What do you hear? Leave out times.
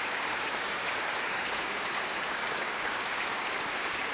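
Audience applauding, loud and steady throughout.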